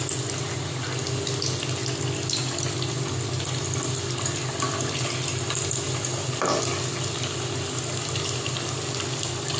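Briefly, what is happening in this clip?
Hot oil sizzling and bubbling steadily as spring-roll-wrapped glutinous rice rolls (rice turon) deep-fry in a pot, with scattered fine crackles. A wooden spatula knocks against the pot a couple of times, over a steady low hum.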